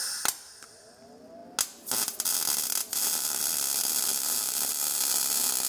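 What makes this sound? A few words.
welder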